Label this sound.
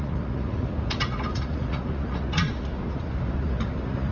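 bolts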